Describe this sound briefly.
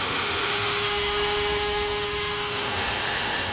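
Thunder Tiger Mini Titan 450 electric RC helicopter flying, a steady hum of rotor and motor with a high whine. It grows louder as the helicopter comes in close.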